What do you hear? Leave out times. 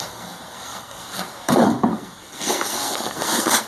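A cardboard shipping box and the fabric backpack inside it being handled: irregular rustling and crackling with sharp clicks as the bag is lifted out.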